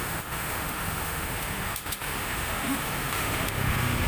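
Fish grilling over a charcoal fire: a steady hiss and crackle with a few faint short pops, over a low background rumble and some faint voices.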